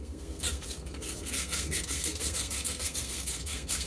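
Abrasive paper rubbed back and forth over the end of a copper gas pipe, quick even scraping strokes starting about half a second in, cleaning the pipe end for a compression olive.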